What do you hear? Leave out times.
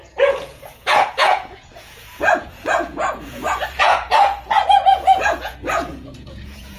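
Dogs barking and yipping in a rapid string of short calls.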